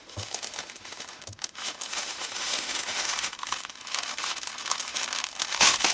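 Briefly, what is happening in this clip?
Plastic packaging being handled and opened by hand.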